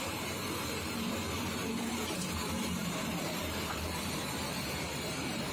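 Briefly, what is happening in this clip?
Gas blowtorch flame hissing steadily as a length of cane is held in it and heated for bending.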